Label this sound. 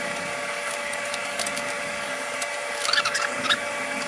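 plastic trim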